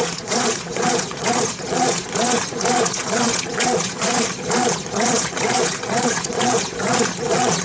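Consul CWB09AB 9 kg top-load washing machine agitating a drum of water with no clothes in it. The agitator reverses about twice a second, each stroke a rising-and-falling motor whir with a swish of water. This is the fast agitation stroke of its very-dirty-whites cycle.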